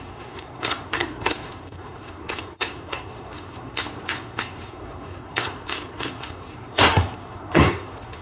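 A deck of cards being shuffled by hand: scattered soft clicks and card slaps, with two louder slaps near the end.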